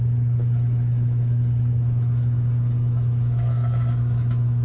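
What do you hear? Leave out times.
Microwave oven running with a light bulb inside.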